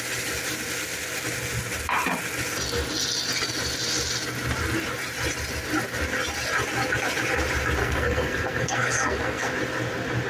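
Puréed tomato sizzling in hot oil with fried onions in a steel kadhai, stirred with a steel spoon that scrapes round the pan. A sharp knock of the spoon on the pan about one and a half seconds in, and another near the end.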